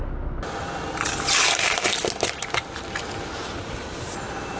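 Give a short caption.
Car tyre rolling over small ornamental gourds on asphalt and crushing them.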